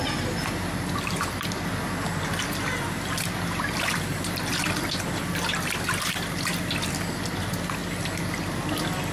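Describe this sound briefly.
Water splashing and dripping in an aluminium basin as a large slab of raw pork is washed and rubbed by hand.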